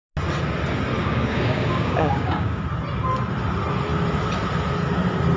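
Half a second of silence, then steady road traffic noise from the street outside, with a brief spoken interjection about one and a half seconds in.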